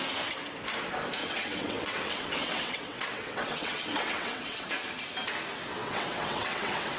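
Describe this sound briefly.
Double-hopper welded wire mesh machine running, spot-welding cross wires onto line wires: a dense, continuous clatter of metal clanks and clinks.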